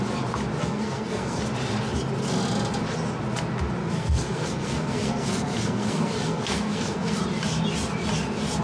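Rolling pin rolling dough out into a thin round on a floured worktop: a steady rubbing sound as it is pushed back and forth, with a soft thump about four seconds in.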